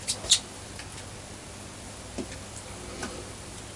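A few light clicks and soft rustles of clothing being handled and laid down, the sharpest two about half a second in, over a faint steady background.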